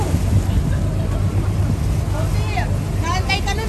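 Boat motor running steadily, with the rush of water and wind under it; voices come in during the second half.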